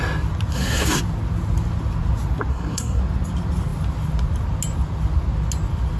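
Metal pot-support arms of a small gas camping stove burner being folded up by hand, giving a few faint sharp clicks about 3, 5 and 6 seconds in, over a steady low rumble.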